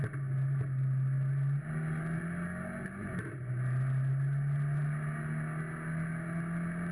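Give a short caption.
A ministock race car's engine idling at a steady pitch, heard from inside the cockpit.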